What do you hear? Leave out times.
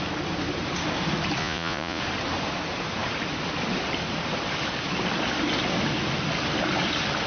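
Small waves lapping and splashing along a lakeshore under a steady wind, a continuous watery wash with faint scattered splashes.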